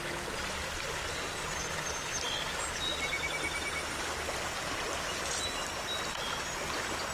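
Steady rush of flowing river water, with a few faint high chirps through the middle and a single sharp click about six seconds in.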